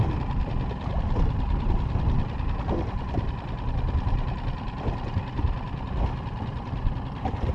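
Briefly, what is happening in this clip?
Steady, fluctuating low rumble of wind buffeting the microphone and small waves against an inflatable boat.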